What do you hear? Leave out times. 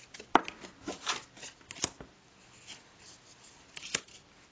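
Tarot cards being handled one at a time: soft sliding rustles and light, sharp taps at irregular moments as cards are drawn off the deck and laid down.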